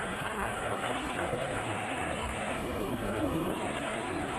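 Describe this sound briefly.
Locomotive shop turntable bridge turning: a steady rumble and grinding of its wheels on the pit rail.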